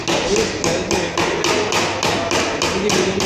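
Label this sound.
hammer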